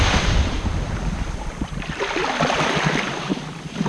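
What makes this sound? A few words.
sea waves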